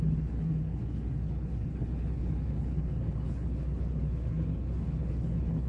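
Steady low rumble of a moving car heard from inside the cabin: road and engine noise while driving.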